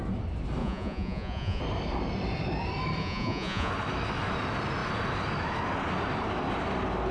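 Big Thunder Mountain Railroad mine-train coaster cars rolling along steel track with a steady low rumble and wheel squeal that rises and falls. About halfway through, a brighter rushing noise joins in.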